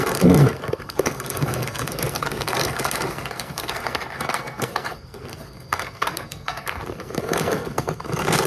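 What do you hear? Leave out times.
Plastic snack bag crinkling and rustling as it is handled, with the pretzel sticks inside rattling and clicking against each other.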